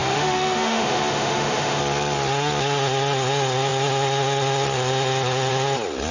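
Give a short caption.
Ported Stihl 046 two-stroke chainsaw running hard at a log round.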